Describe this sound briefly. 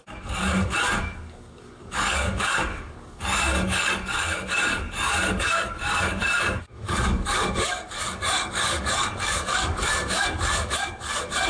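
Hand hacksaw cutting through flat steel strap clamped in a bench vise: rapid, even back-and-forth strokes, stopping briefly a few times.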